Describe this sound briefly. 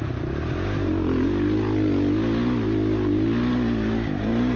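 KTM 450 SX-F's single-cylinder four-stroke engine being ridden on and off the throttle, its revs rising and falling over and over.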